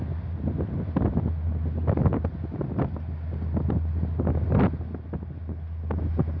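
Wind buffeting a phone's microphone in irregular gusts on the open deck of a moving search-and-rescue ship, the strongest gust about four and a half seconds in. Under it runs the steady low drone of the ship's engines, with the rush of water along the hull.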